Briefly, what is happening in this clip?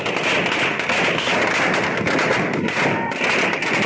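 Firecrackers packed inside a burning Ravan effigy going off in a dense, continuous string of cracks and bangs.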